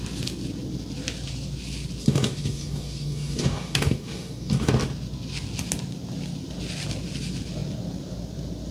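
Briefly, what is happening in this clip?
Close-up hands handling hair during styling: soft rustling of hair with a few scattered light clicks and taps.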